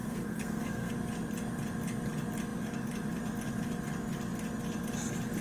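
Clockwork of an antique bank time lock ticking, a quick, even ticking over a faint steady hum. One sharper click comes near the end.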